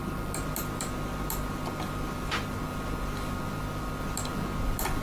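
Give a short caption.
Six faint, scattered clicks of a computer mouse over a low, steady electrical hum.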